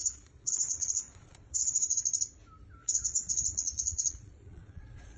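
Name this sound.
flowerpecker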